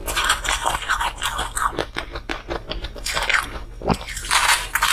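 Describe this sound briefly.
A person biting off and chewing chunks of ice: a continuous run of sharp crunches.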